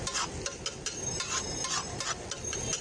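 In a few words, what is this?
spatula on griddle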